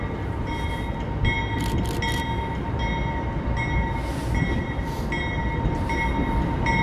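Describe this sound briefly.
Norfolk Southern diesel freight locomotive approaching.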